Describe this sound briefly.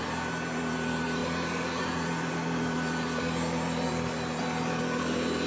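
Restored 1960s Penncrest A117 cord-reel upright vacuum cleaner, built by Hoover, running steadily with a low motor hum and a higher whine as it is pushed back and forth over a rug.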